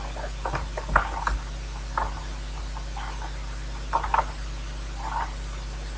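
Steady low electrical hum from the recording setup, with faint short ticks and rustles scattered through it, about eight of them at uneven intervals.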